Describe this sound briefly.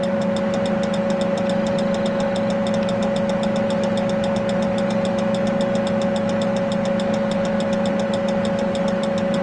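A steady electrical or mechanical hum with a fast, even ticking over it.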